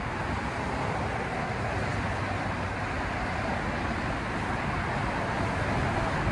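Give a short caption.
Steady noise of busy multi-lane road traffic passing close by, an even rush of tyres and engines with no single vehicle standing out.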